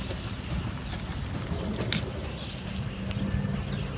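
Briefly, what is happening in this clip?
Ridden horse trotting on sand-and-gravel arena footing: faint, soft hoofbeats.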